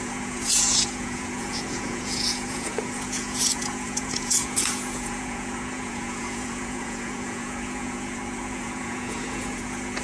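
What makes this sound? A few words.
paper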